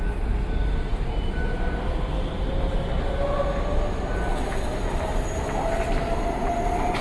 Zhongxiao Xinsheng Station, Taipei City - in the MRT station